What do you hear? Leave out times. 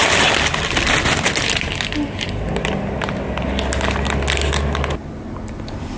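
Plastic gift bag and cellophane wrappers crinkling and rustling as they are handled and opened. It comes in several loud bursts.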